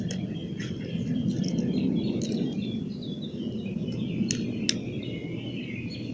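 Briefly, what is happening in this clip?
Small birds chirping and twittering over a steady low rumble.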